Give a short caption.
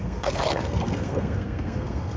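Kayak paddle strokes dipping and splashing in the water, with wind on the microphone.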